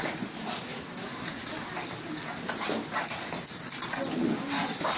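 Two Shih Tzus play-wrestling: claws clicking and scuffling on a tile floor, with short dog vocal noises.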